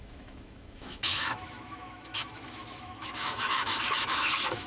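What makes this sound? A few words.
marker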